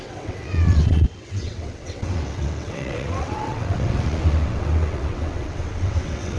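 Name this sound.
traffic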